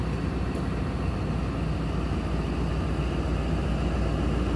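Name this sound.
diesel locomotive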